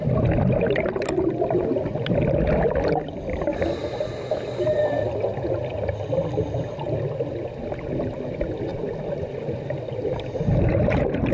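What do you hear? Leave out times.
Scuba diver breathing through a regulator underwater: a hiss on each inhalation and a loud burst of bubbles on each exhalation, repeated several times over a steady underwater background.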